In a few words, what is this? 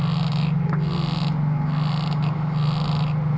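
cricket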